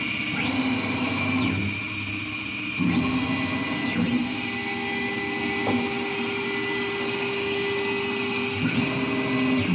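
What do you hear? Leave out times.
Langmuir Systems MR-1 CNC gantry mill taking a light facing pass on an aluminum plate: the spindle turning an end mill at 8,000 RPM with a steady whine while the cutter runs along the part at high feed.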